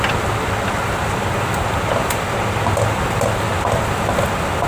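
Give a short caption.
Carrot halwa cooking down in milk in a kadhai: scattered, irregular small pops and ticks over a steady hiss.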